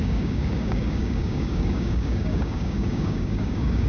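Airliner cabin noise during the low approach to landing: a steady, loud, deep rumble of the jet engines and rushing air heard from a window seat.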